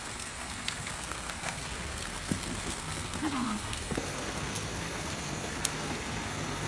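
Heavy rain falling steadily on umbrellas and the wet pavement, a constant hiss with a few louder drops tapping.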